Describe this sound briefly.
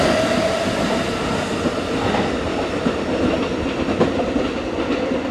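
Electric commuter train pulling away from the platform.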